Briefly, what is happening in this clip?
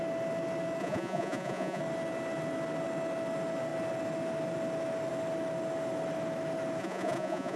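Cabin noise of a Boeing 777-200ER during the climb after takeoff: a steady roar from its GE90 turbofans, with a high whine that drifts slightly lower in pitch.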